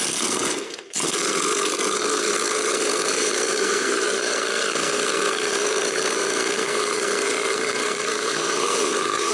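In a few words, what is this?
two-stroke engine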